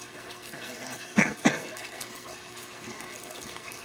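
Costume jewelry being handled from a tangled heap: beads and chains rattling softly, with two sharp clacks a third of a second apart about one and a half seconds in.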